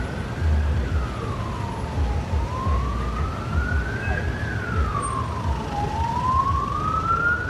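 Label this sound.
siren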